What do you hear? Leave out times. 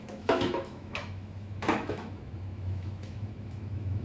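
Metal ladle scraping and clinking repeatedly against a wok as fried dried chillies, garlic and onion are scooped out into a blender jar.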